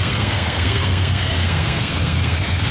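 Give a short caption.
Steady outdoor noise: a low rumble under an even hiss.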